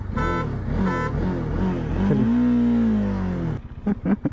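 Two short horn toots about half a second apart, the end of a three-horn start signal for a drag race, followed by an engine revving up and falling back over about two seconds.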